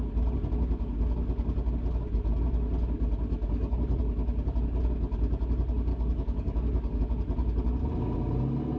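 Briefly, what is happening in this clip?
Turbocharged LM7 5.3 L V8 in a Chevy S-10.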